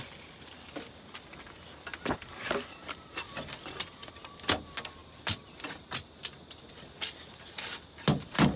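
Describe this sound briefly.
Hammer driving nails into green bamboo.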